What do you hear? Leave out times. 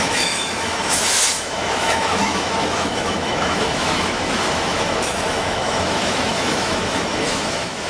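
Container freight train hauled by a Class 66 diesel locomotive rolling past, its wagons rumbling with occasional knocks.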